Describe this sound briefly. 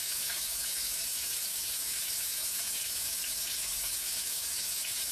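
Pork chops sizzling as they fry in a pan of oil and butter, a steady hiss.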